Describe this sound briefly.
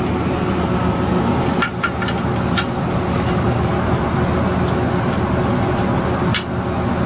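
Steady hum of a laminar flow hood's fan, with a few scattered metal clicks and knocks as a pressure cooker is unclamped and opened.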